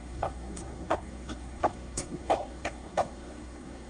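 Metal spoon tapping against the sides of a pressure cooker as rice and water are stirred: a run of light clicks, about two or three a second, slightly uneven.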